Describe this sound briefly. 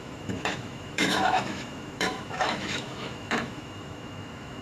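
Metal spatula stirring soup in a wok, scraping and clinking against the pan about a dozen times at irregular intervals.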